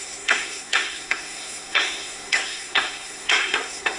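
Chalk clicking against a blackboard while a word is written: about eight sharp taps at uneven intervals.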